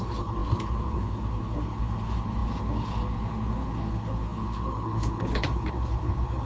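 A steady low mechanical hum with a pair of faint steady tones above it. A few light clicks and taps break in, with a short cluster of them about five seconds in.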